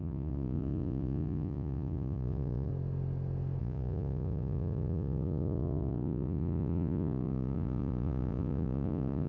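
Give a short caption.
1999 Suzuki SV650S V-twin engine through an Akrapovic full-system exhaust, accelerating and easing off as the bike is ridden. Its pitch climbs and falls several times, with two short dips in level where the throttle closes.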